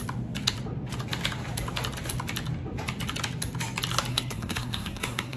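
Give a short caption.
Fast, continuous typing on a Qwerkywriter typewriter-style mechanical keyboard with round keycaps: a dense stream of key clacks, broken by a few brief pauses.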